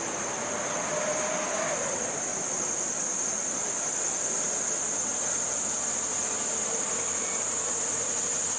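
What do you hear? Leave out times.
Road traffic on a climb: cars and motorcycles passing.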